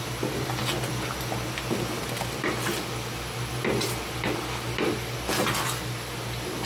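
Wooden spatula stirring thick tomato spaghetti sauce in a pan, giving irregular knocks and clicks against the pan, several in quick succession in the middle of the stretch. A low steady hum runs underneath.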